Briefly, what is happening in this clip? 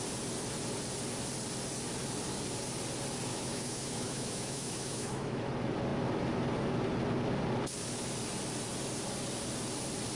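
Gravity-feed paint spray gun hissing steadily as it lays down black single-stage paint.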